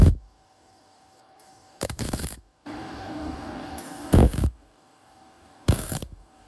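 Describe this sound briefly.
MIG welder laying short stitch welds along a crack in a thin transmission oil pan.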